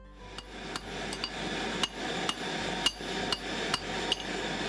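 Hand hammer striking hot steel on an anvil, light uneven blows about two a second, each with a short metallic ring, over the steady hiss of a gas torch flame. This is hand-forging a tool blank from old car-spring steel.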